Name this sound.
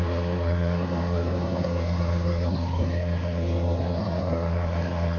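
combine harvester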